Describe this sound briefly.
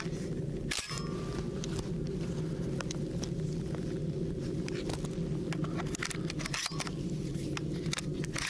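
Footsteps crunching and swishing through frosty dry grass, a string of irregular crackles, over a loud steady low rumble on the microphone.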